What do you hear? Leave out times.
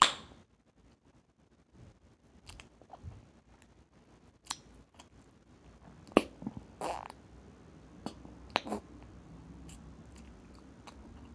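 Open-mouthed chewing of Hubba Bubba bubble gum, with scattered sharp gum cracks and lip smacks.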